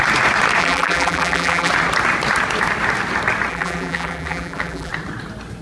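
Audience applauding: dense clapping that gradually dies away near the end.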